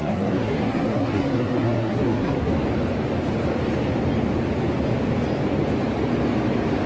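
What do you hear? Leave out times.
Steady busy city street ambience: a crowd's mingled chatter over a constant wash of street noise.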